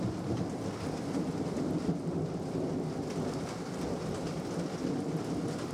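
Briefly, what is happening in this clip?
Thunderstorm: steady rain with rolling thunder.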